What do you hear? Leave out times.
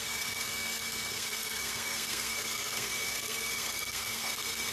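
Electric stand mixer's motor running steadily as its flat beater whips butter in a stainless steel bowl.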